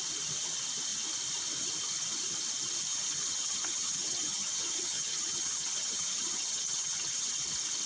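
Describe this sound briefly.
Night insect chorus: crickets trilling steadily and high, with a higher chirp repeating at a regular beat above them.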